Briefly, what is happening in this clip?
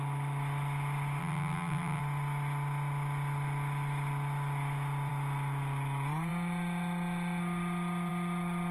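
Electric motor and propeller of a foam RC plane, heard from a camera mounted on the plane, whining steadily in flight with rushing air noise.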